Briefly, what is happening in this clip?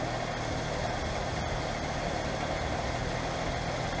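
JCB Fastrac 3230's Cummins diesel engine running steadily under load.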